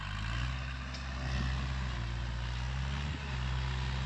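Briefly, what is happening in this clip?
Kubota compact tractor's diesel engine working under load while its front blade pushes dirt, the engine note rising and falling as it works.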